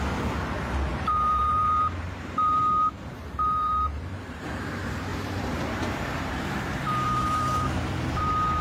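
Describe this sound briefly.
Caterpillar 962K wheel loader's diesel engine running as it manoeuvres.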